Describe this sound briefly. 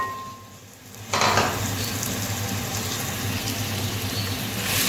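Sliced bottle gourd sizzling in hot oil with cumin and turmeric in a pot, stirred with a spatula.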